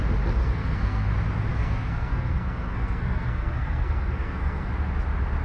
Binaural recording of train platform with rare wind swooshes through the platform shed.
Recording made with Soundman OKM on Olympus LS-P4.
województwo dolnośląskie, Polska